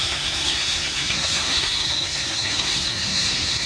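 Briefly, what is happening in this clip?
Britten-Norman Islander's twin piston engines and propellers running as the small aircraft lands.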